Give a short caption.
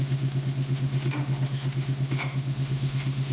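Slotted steel spatula stirring fried rice in a white-coated frying pan, with light sizzling and a few scraping clicks. Underneath runs a loud, steady low mechanical hum with a fast throb, like a motor running.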